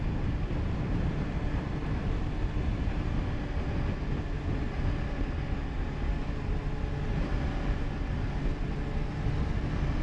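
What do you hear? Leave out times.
Sport motorcycle's engine running at a steady cruise, its note drifting slightly up and down in pitch, over a constant rush of wind and road noise.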